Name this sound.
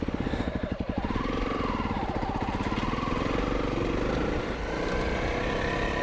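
motorcycle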